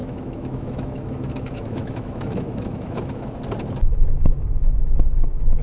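Pickup truck rolling slowly along a gravel road: tyre and road noise with many small clicks and rattles. About four seconds in, it switches suddenly to a much louder, low in-cab rumble of the truck running over the rough road.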